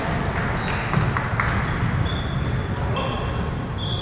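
Basketball game on a hardwood gym court: a ball bouncing as it is dribbled, and sneakers squeaking on the floor several times in short high chirps, mostly in the second half.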